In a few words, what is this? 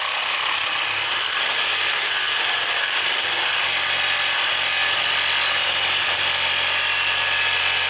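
jigsaw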